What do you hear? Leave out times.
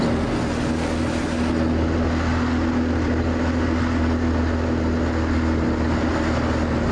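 ATV engine running continuously as the quad is ridden, with a rushing noise over it. The engine note shifts a little in pitch with speed changes.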